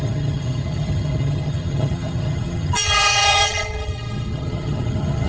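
Diesel locomotive horn sounding one loud blast of about a second, starting about two and a half seconds in, over a steady low rumble of the approaching train and waiting traffic.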